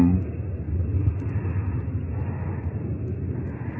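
Low, uneven rumbling of wind on the microphone outdoors.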